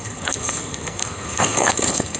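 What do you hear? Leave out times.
Hooked fish splashing and thrashing in shallow water at the edge of the bank, a series of short irregular splashes.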